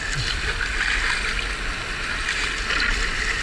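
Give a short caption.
Paddle strokes splashing and water lapping along a kayak's hull on slow river water.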